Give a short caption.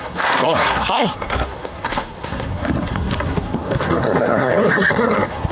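Horses' hooves clopping and stamping as a mounted troop dismounts, with a horse neighing.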